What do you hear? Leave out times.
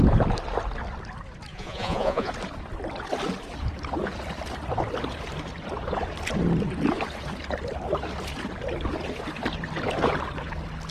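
Kayak paddling.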